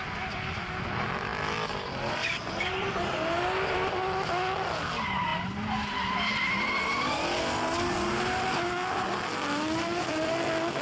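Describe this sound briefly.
Drift cars sliding under heavy throttle: engines revving hard, the revs rising and falling over and over, with tyres screeching.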